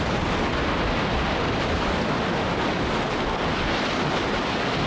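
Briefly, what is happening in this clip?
Whitewater rapids rushing and churning close around a kayak running the rapid, a steady, even wash of water noise.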